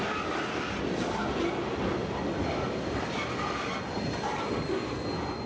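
Freight train cars rolling past at close range: a steady rumble of steel wheels on the rail, with the wheels squealing in short tones that keep shifting in pitch. The sound carries on at much the same loudness as the last car, a covered hopper, passes and moves off.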